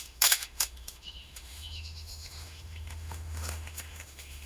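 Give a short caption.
Small metal folding pocket stoves and a metal tin being handled on a tile table.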